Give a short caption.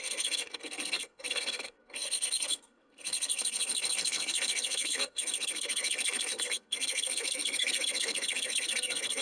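Hand hacksaw cutting through a small metal workpiece held in a lathe chuck: a couple of light knocks.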